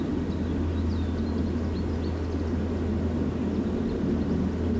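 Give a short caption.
Small songbirds chirping.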